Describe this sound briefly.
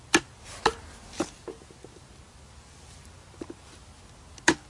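Wooden mallet striking a chisel to chop a mortise across the grain in green bush timber.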